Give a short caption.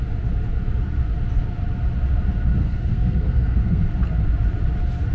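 Steady low rumble of the Sunrise Izumo sleeper train, a 285 series electric multiple unit, running along the line, heard from inside a private compartment. A faint steady hum sits over it, with a few light clicks.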